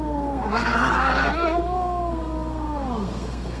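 Ragamuffin cat yowling in anger at being handled: a short yowl, then one long drawn-out yowl with a harsh, hissy start that sags in pitch and fades out about three seconds in.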